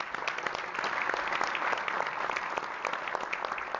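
A crowd applauding, many hands clapping together at an even level.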